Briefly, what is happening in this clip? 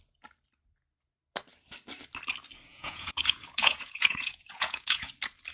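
Close-miked chewing of chewy, wide glass noodles in a mouthful of malatang, with wet, sticky mouth clicks and squishes. It comes in two long stretches.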